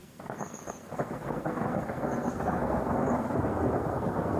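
Thunder from a lightning strike about a kilometre away. It breaks in suddenly about half a second in with a crackle, then swells into a long, loud rumble.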